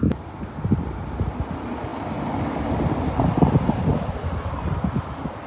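Outdoor ambience of wind rushing over the microphone, with irregular low thuds of footsteps as the walker moves along. A short bird call sounds right at the start.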